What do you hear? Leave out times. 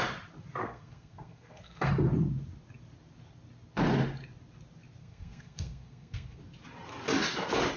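Kitchen drawer being pulled open and its contents knocked about.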